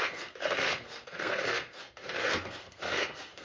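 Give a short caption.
Tupperware Supersonic Chopper worked by its pull cord.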